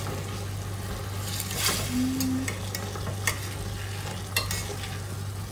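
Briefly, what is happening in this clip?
Swordfish steaks sizzling in olive oil in a stainless steel frying pan, over a low steady hum.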